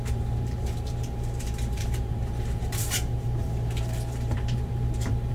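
Baseball trading cards being handled and sorted by hand: faint slides and soft clicks of card stock, with one brief rustle about two and a half seconds in, over a steady low hum.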